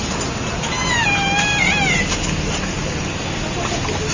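One high, wavering animal whine, about a second long, starting about a second in.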